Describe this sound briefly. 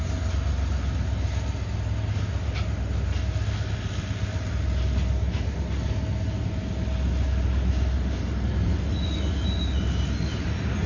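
Goods train of covered wagons hauled by WDG4D diesel locomotives rolling past on the next track: a steady heavy rumble of wheels on rail.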